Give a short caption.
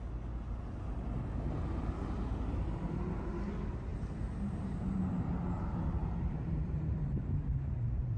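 A car driving past.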